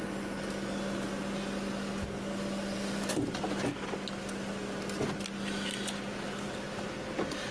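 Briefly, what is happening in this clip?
Mercedes-Benz CLK500's 5.5-litre V8 idling steadily, a constant hum.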